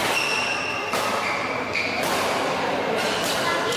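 Badminton rally: sharp racket strikes on the shuttlecock, about one a second, ringing in a large hall.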